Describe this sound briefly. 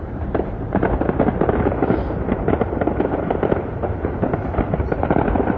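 Fireworks display: a continuous run of shell bursts, booms and crackling.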